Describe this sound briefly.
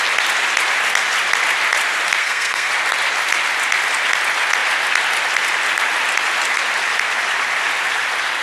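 Large audience applauding, a dense, steady clapping that slowly thins.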